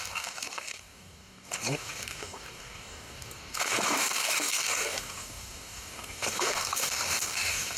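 A hooked trout thrashing and splashing at the water's surface as it is played to the bank, with the loudest splashing about three and a half seconds in and again near the end as it is drawn into a landing net.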